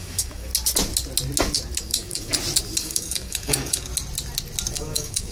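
Young rose-ringed parakeet's beak clicking at its steel water bowl: a fast, even run of sharp clicks, about five a second, starting about half a second in.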